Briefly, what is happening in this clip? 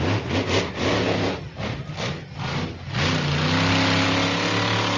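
Monster truck engine revving hard and loud, its pitch rising and falling with the throttle.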